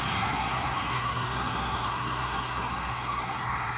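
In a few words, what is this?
tractor engine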